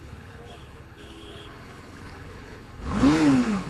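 BMW G310RR's single-cylinder engine idling, then one throttle blip about three seconds in that rises and falls in pitch before cutting off suddenly.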